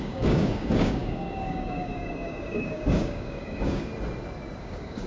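Hong Kong double-decker electric tram running along its rails, heard from on board: heavy knocks from the wheels, about half a second in, a second in and three seconds in, over a steady running noise, with a whine that slowly falls in pitch.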